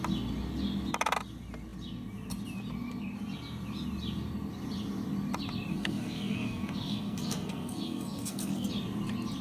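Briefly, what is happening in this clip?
Small birds chirping over and over in short, quick notes that fall in pitch, over a steady low hum.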